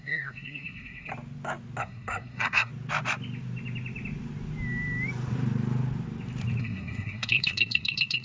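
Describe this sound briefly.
Black-winged starling singing: a string of varied whistled notes and chattering clicks.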